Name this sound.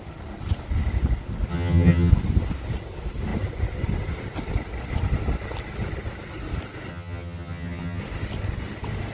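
motor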